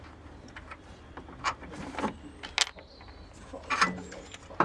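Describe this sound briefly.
Irregular metallic clicks, clinks and knocks of hand tools on car engine parts: a 10mm socket and a large ring spanner being worked around the power steering fluid reservoir.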